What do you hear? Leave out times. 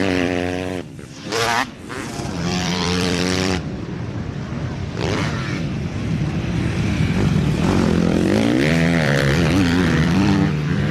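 Motocross bike engines revving hard on a dirt track, the pitch climbing and dropping over and over as the riders open the throttle and shift gears.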